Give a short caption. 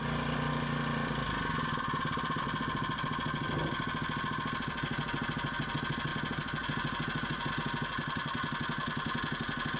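Predator 79cc single-cylinder four-stroke engine, brand new on its first run.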